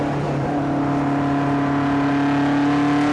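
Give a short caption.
Turbocharged Saab 900 inline-four race engine running hard under throttle, heard from inside the cabin.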